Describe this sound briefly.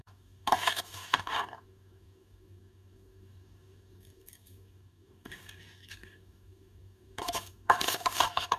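A Bialetti Brikka moka pot being filled and assembled.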